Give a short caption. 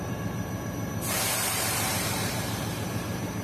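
Diesel-electric locomotive engine idling with a steady, pulsing low rumble.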